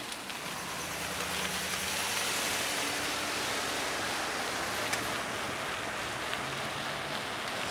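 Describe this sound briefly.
Steady rushing noise of a bicycle riding along a wet, slushy street beside traffic.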